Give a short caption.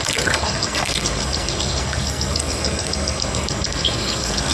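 River water splashing and dripping as fish are worked out of a fishing net in the shallows.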